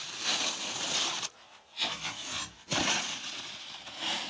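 Snowboard riding across snow, its edges and base scraping, with one sharp knock about three seconds in.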